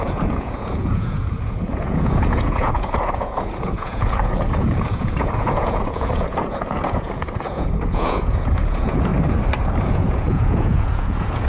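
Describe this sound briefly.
Mountain bike descending a dirt trail at speed: steady wind rush on the microphone over the tyres on dirt and the bike rattling across bumps.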